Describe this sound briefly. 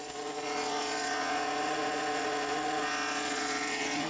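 Woodworking surface planer switched on with a click.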